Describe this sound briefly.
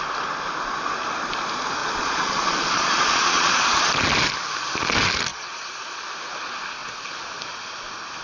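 Rushing, splashing water as a rider slides down a fibreglass water slide channel, with the water churning around the rider's feet.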